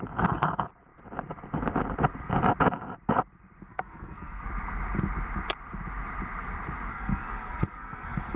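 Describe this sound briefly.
Stream water heard from underwater: a muffled rumble with a low throb.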